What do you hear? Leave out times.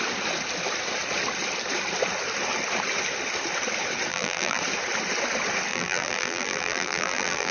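Muddy rainwater rushing and splashing through a narrow earthen ditch in a steady, continuous rush.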